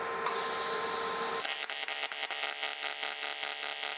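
AC TIG arc on aluminium from a Longevity Innovator 255i with pulse on at its factory settings. After a steady hum and a click, the arc strikes about one and a half seconds in and buzzes with an even pulsing beat of about five a second.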